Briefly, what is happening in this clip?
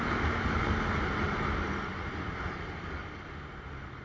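Suzuki GS700ES motorcycle's inline-four engine under way with wind rushing over the bike.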